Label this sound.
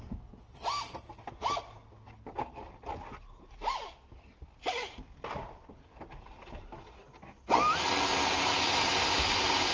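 drill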